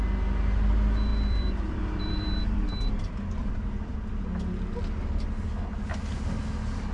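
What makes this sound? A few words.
garbage truck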